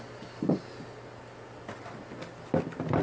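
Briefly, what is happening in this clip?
A few short knocks and bumps from handling things on the workbench.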